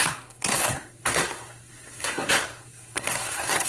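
Clear plastic packaging of a Pokémon card box being handled by hand: a few short light knocks and crinkles with quiet gaps between.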